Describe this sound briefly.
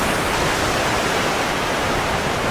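Muddy flash-flood water rushing and churning across a gravel road in a steady roar.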